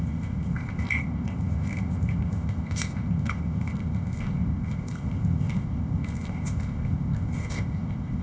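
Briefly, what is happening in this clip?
A person eating with a plastic spoon and fork: chewing, with scattered sharp clicks of the plastic utensils against a plastic food container.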